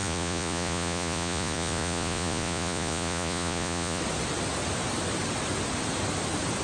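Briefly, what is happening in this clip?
Dingmans Falls, a 130-foot waterfall, rushing steadily.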